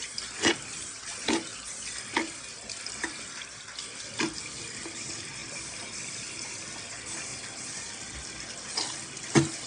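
Bathroom sink tap running steadily into the basin, with about seven brief sharp sounds over it, the loudest about nine and a half seconds in.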